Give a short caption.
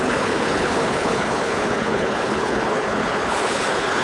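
R32 subway train pulling into an underground station, its wheels running on the rails with a steady loud rumble.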